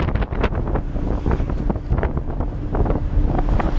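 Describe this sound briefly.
Wind buffeting the microphone inside a moving minibus with open windows, over a constant engine and road rumble and frequent short rattles and knocks from the vehicle.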